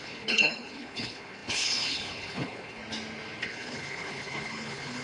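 Datyso 400B automatic-feed metal cutting saw working through a cycle. A run of metallic clanks and clicks from the clamping and feed comes first, the loudest about half a second in. From about three and a half seconds a steady high tone over a low hum sets in as the blade cuts under coolant.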